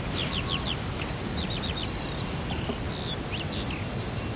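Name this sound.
cricket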